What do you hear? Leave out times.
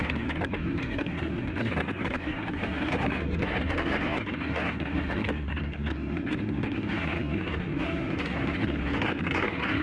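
Ducati Monster's V-twin engine running steadily while riding at road speed.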